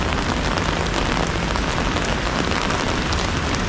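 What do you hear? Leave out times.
Steady rain, a dense patter of drops.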